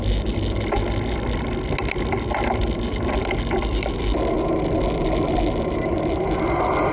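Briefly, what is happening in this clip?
Bicycle riding on paved ground: a steady rolling noise.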